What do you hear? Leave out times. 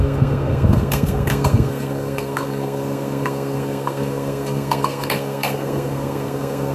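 A steady mechanical hum, like a room fan, under intermittent clicks and knocks of plastic dollhouse wall panels being handled and snapped together.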